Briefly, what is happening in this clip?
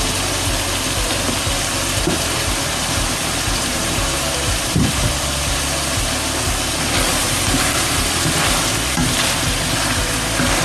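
Pork and vegetables sizzling in a stainless steel pan while sliced eggplant is added and stirred in, with a few sharp knocks of the utensil or pieces against the pan.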